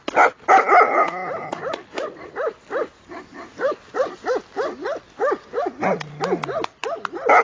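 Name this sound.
dog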